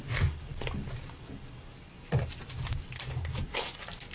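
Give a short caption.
Thick slime being stretched and squished by hand, giving irregular sticky crackles and pops.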